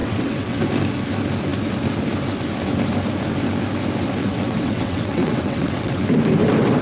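Several electric desk fans running together: a steady whir of motors and blades moving air. About six seconds in, a louder rush of air swells for under a second.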